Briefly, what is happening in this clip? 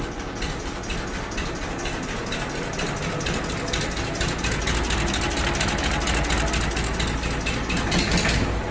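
TAFE 30 DI tractor's Simpson S318 three-cylinder diesel engine running with a steady clatter, echoing loudly off the walls of a small concrete shed.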